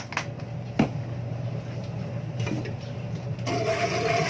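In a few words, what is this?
whisk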